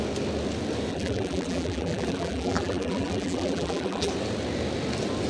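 Low, steady background noise of an ice-rink arena hall, with a few faint clicks, one more distinct about three-quarters of the way through.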